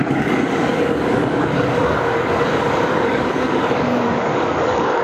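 Tren Maya passenger train passing at speed close by: a loud, steady rush of wheels on rail with a held hum.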